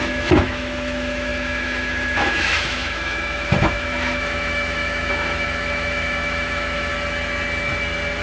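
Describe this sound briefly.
Steady electrical hum under scattered sharp clicks and light knocks as a Hova-Bator incubator's lid is handled and eggs are set into its turner rack.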